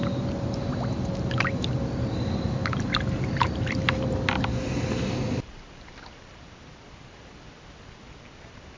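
Lake water sloshing and dripping beside a kayak as a hand holds a chain pickerel in the water to release it, with scattered small splashes and clicks over a faint steady hum. About five and a half seconds in, the sound cuts off abruptly to a much quieter open-water background.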